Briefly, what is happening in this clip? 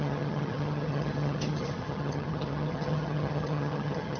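Metal tongs and a wire skimmer clinking and scraping against a stainless steel pot as blanched broccoli is scooped out of the water, with scattered clinks over a steady hum.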